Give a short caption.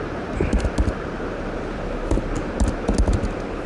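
Typing on a computer keyboard: sharp key clicks in short bursts with pauses between, as a class name is entered.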